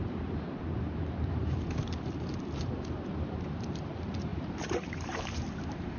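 Water lapping and sloshing against a kayak hull, with a few light clicks. About four and a half seconds in there is a brief splash as the cast lure lands in the water.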